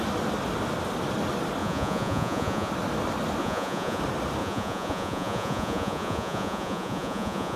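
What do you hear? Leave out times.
Thunderstorm ambience: a steady rushing noise with no distinct thunderclaps.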